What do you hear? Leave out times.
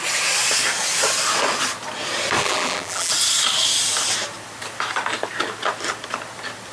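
Hands handling a laptop's cardboard packaging: a white protective sheet rubbing and rustling against the cardboard in three long stretches.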